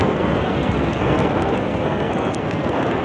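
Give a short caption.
Strong storm wind buffeting the microphone over heavy surf breaking on a sandy beach: a loud, steady rushing noise that only eases a little now and then.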